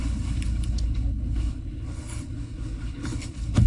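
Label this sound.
car seat handling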